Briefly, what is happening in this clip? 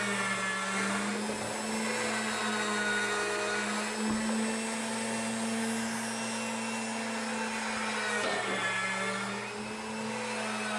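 Small electric gear motor running steadily, rocking a water-filled PVC soaking tube back and forth.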